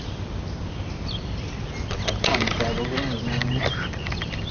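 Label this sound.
camera knock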